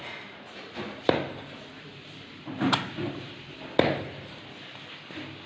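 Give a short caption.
Cleaver chopping fish pieces on a wooden log chopping block.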